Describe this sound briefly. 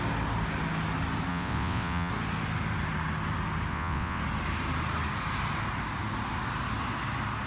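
Steady outdoor hiss of distant traffic.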